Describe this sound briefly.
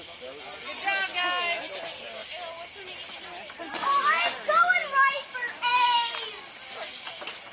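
Children's high-pitched voices calling out, shouting and laughing.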